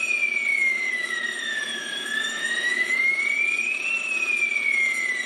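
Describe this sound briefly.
Fire alarm sounder going off.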